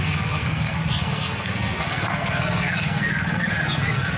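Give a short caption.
Many small birds chirping, with short quick calls scattered throughout, over a steady low rumble.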